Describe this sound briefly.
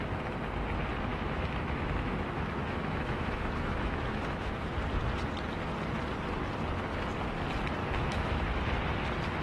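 Steady rain falling, with scattered sharp drops tapping now and then.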